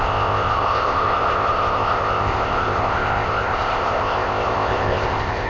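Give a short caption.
M62 'Sergei' diesel locomotive's two-stroke V12 engine running at close range, with a steady low hum under a broad mechanical roar.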